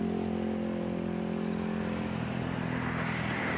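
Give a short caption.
Jet airliner engines at high power.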